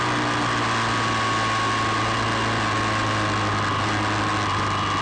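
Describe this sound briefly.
Ducati 748 V-twin engine running hard, heard loud from on board the bike.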